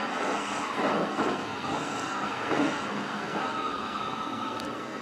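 Kintetsu limited express electric train running along the track, heard from the driver's cab: a steady rolling rush of wheels on rail with a few brief louder swells, and a thin steady whine coming in about two-thirds of the way through.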